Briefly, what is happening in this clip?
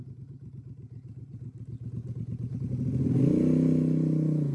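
Scooter engine converted into a home-built 250cc L-twin, revving again and again, its pitch rising and falling with each blip of the throttle.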